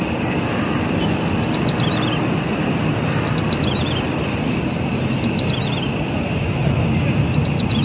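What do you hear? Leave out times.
Small grassland bird known locally as klik-klik or ciblek sawah singing.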